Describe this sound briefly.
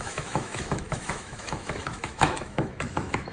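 Irregular small clicks and crackles of packaging being handled by hand.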